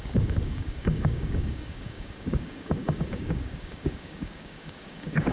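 Footsteps and brush rustling picked up by a handheld action camera, heard as irregular low thumps over a steady low rumble, with a quick run of sharp crackles near the end.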